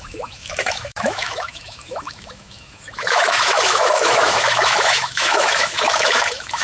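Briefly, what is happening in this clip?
Water splashing and pouring in short bursts.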